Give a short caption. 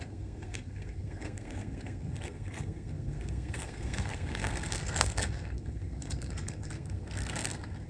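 A torn clear plastic treat bag crinkling and rustling in irregular bursts as a cat paws and bites at it to get the treats out.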